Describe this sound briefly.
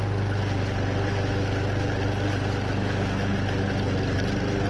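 Toro Super Recycler walk-behind mower's Honda engine running steadily with a strong low hum while the mower cuts moderately wet, tall grass.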